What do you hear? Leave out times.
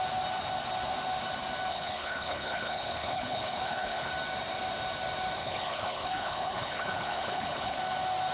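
HPE ProLiant DL380p Gen8 server's cooling fans running during the power-on self-test at boot.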